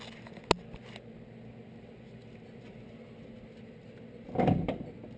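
Metal handling noises from fitting a CV axle by hand: a sharp click about half a second in, then a louder clunk and scrape near the end as the inner joint's splined end is worked against the transmission opening. A steady hum runs underneath.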